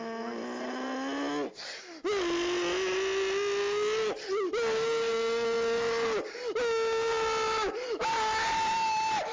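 A man's voice letting out a series of long, drawn-out yells, each held on one steady pitch. The first is quieter and slowly rises. Four louder ones follow with short breaks between them, climbing in pitch, and the last is much higher.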